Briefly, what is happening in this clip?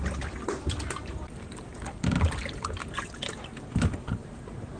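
Cleaver chopping a large river fish into steaks on a wooden chopping block.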